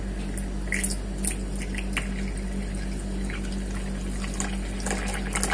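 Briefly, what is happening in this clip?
A hot drink poured in a thin stream into a small ceramic cup: a faint trickle with scattered drips and splashes, over a steady low hum.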